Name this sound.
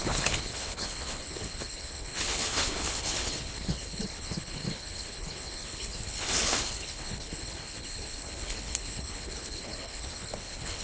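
pouring water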